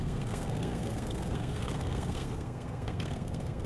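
Cabin running sound of a Nissan Diesel Space Runner RM city bus (KK-RM252GSN) under way: its 6.9-litre FE6F diesel engine running steadily with road noise, at a low, even level throughout.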